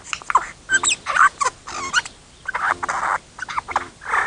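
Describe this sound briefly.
Eurasian jay giving a run of mimicked noises: short clicks, rasping notes and quick whistled glides, one after another without a pause.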